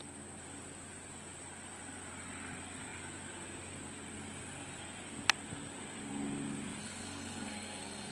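Engine and propeller of a single-engine light airplane on its takeoff roll, a steady drone that slowly grows louder. A sharp click comes about five seconds in.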